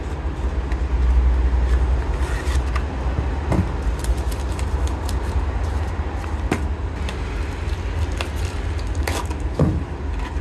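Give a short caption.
Cardboard inner-tube boxes being handled and opened by hand: scattered light clicks and rustles.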